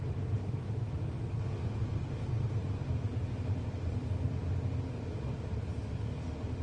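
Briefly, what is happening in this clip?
Cummins ISL9 inline-six diesel engine of a 2011 NABI 40-SFW transit bus running, heard from inside the rear of the bus as a steady low drone with slight rises and falls in level.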